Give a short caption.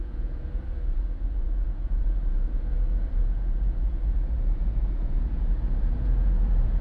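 Wind rushing through the open windows of a moving Jeep Wrangler, over a heavy low rumble of road and engine noise.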